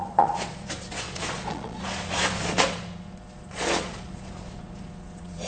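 Metal scraping and knocking in irregular short strokes as a bar and hands work the transmission loose under the truck, over a steady low hum.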